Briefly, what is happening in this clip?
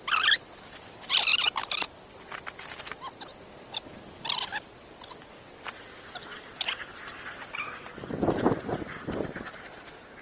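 Tent nylon rustling and being handled as a small tent is pitched, in several short bursts.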